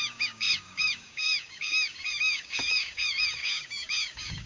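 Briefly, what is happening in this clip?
Wild birds calling outdoors in two loud bouts of rapid, repeated high notes. Softer, lower calls come and go in between.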